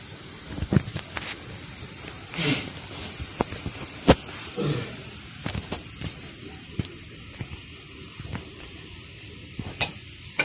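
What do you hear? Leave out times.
Semolina dosa batter sizzling steadily on a hot non-stick tawa, with scattered clicks, taps and short scrapes of a wooden spatula as potato masala is spooned onto the dosa and spread.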